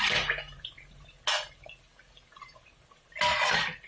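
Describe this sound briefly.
Metal spatula and wire spider strainer clinking and scraping against a pot of hot oil in irregular knocks, as fried vegetable fritters are lifted out, with the frying oil crackling lightly.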